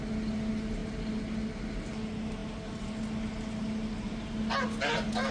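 Honeybees buzzing around an opened hive as a steady low hum. About four and a half seconds in, a bird gives a quick run of four short honking calls.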